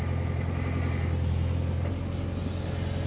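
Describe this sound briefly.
Diesel engines of a Mahindra tractor and a JCB 3DX backhoe loader running.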